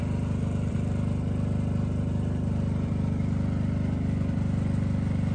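Soundproof-canopy 5 kW diesel generator running at a constant speed, a low, even engine hum.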